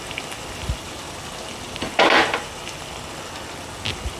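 Minced chicken sizzling faintly in a pan on the stove. One short clatter about two seconds in, as the coriander is added.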